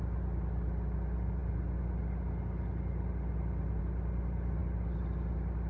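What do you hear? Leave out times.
A fishing trawler's diesel engine running steadily, a low, even drone heard on deck.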